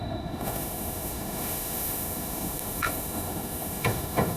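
Marinated pork tenderloin sizzling on a hot wood-fire grill grate: a steady hiss that starts about half a second in as the meat goes down, with a few sharp clicks of metal tongs near the middle and end.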